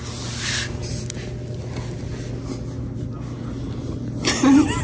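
Domestic cat purring, a steady low rumble, with fur rubbing and brushing against the microphone, loudest just after the start. A short voice-like sound with bending pitch near the end.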